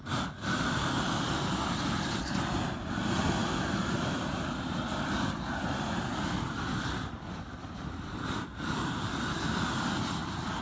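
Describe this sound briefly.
Propane roofing torch burning with a loud, steady rush of flame as it heats the back of a modified bitumen roll for torch-down roofing. The flame noise dips briefly a few times.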